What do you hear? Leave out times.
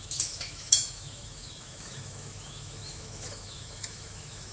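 A metal spoon and spatula clinking against an aluminium wok now and then, about a dozen short clinks, while minced meat is spooned into the broth. A steady low hum runs underneath.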